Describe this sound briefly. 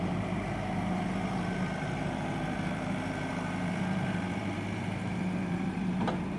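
Volvo EW55 wheeled excavator's diesel engine running steadily, its note shifting up and down slightly a few times as the arm and bucket are worked.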